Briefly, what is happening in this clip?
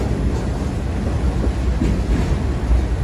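Freight train of refrigerated boxcars rolling past, a steady rumble of steel wheels on rail with clacks over the rail joints.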